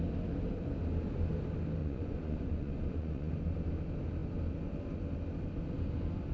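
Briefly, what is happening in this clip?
Dual-sport motorcycle's engine running at a steady cruise, with road noise, heard from on the bike inside a road tunnel as an even, unbroken rumble.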